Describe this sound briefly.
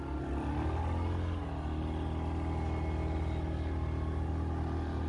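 ATV engine running loudly at steady throttle, its pitch shifting up and down a few times.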